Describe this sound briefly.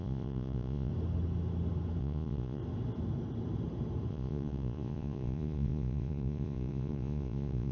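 Cabin drone of a Bombardier Dash 8-400 (Q400) turboprop in flight, heard from a passenger seat: a steady low propeller hum over engine and airflow rumble.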